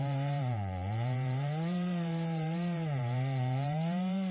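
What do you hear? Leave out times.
Chainsaw engine revving up and down, its pitch rising and dipping repeatedly as it is worked against a fallen branch.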